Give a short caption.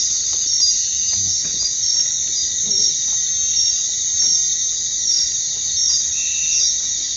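Night chorus of crickets and other insects: a steady high-pitched trill with a regular pulsing call over it.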